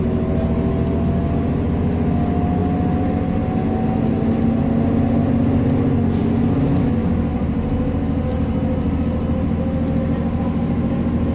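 Mercedes-Benz O405 city bus's six-cylinder diesel engine running as the bus pulls away, its pitch slowly rising as it accelerates. A short burst of air hiss comes about six and a half seconds in, and short high chirps sound near the end.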